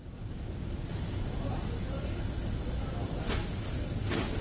Aeroport, Barcelona, Spain - (-198) Airport walks
Recording of an airport ambiance.
Recorded with Zoom H4